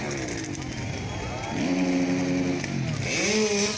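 Freestyle motocross dirt bike engine revving, its pitch sweeping down, then held high and steady for about a second midway, then blipped up again near the end.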